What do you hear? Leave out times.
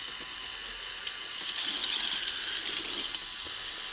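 K'nex Electric Inferno roller coaster running: a steady, dense clicking from its motorised chain lift.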